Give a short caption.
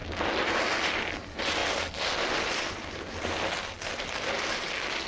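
A sponge loaded with thick shampoo suds being squeezed in the hands: wet squishing of the lather in several swells.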